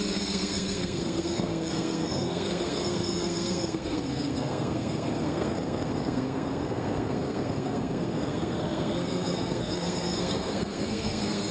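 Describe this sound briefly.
Multirotor drone's electric motors and propellers whining steadily, heard close up from a camera mounted on the drone, over a dense rushing noise.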